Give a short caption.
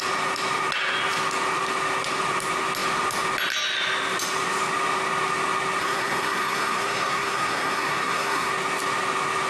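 Steady hum of a workshop fan or blower with a few fixed tones.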